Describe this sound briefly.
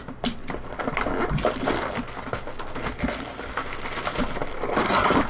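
Trading-card pack wrappers crinkling and tearing as packs are opened by hand.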